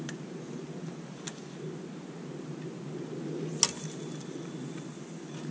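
Spinning rod and reel being cast and worked: a few faint ticks and one sharp click from the reel a little past halfway, over a steady low background rumble.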